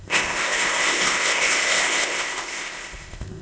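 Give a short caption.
Electric countertop blender running, puréeing noni fruit with a little water.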